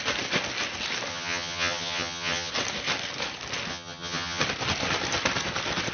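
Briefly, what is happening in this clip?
Ice cubes and salt rattling and clattering inside a plastic zip-top bag shaken hard by hand, with the bag crinkling.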